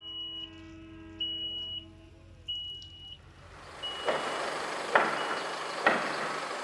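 Crane lifting a load: a high warning beeper sounds in half-second beeps over a steady machine hum, then the crane runs with a rougher noise and a sharp knock about once a second.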